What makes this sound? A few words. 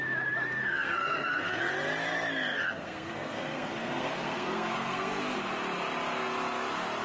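drag car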